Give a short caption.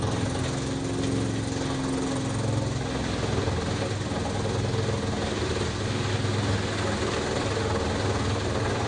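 Heinola 1310 ES mobile wood chipper running steadily under load as it chips whole logs fed in by a crane grapple: a heavy, continuous mechanical drone with a tone that comes and goes a few times.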